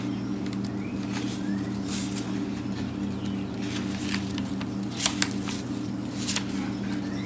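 A steady low hum under light paper rustling and scattered clicks, with two or three short rising bird chirps.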